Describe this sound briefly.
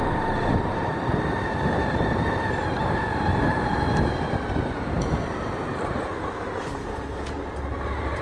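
Motorcycle running along a rough dirt track, with a steady whine over rumbling road and wind noise.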